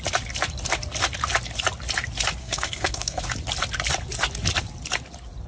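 A cat's paw slapping and splashing the water in a tub, quick irregular splashes several times a second that stop about five seconds in.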